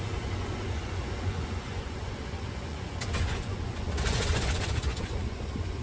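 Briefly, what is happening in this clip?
Mack Titan semi truck's diesel engine running as the truck drives, a steady low rumble.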